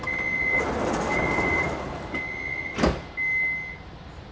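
Metro train door warning chime beeping four times, about once a second, then the sliding doors close with a sharp thud about three seconds in.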